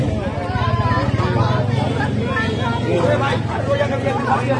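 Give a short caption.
Many people talking over one another.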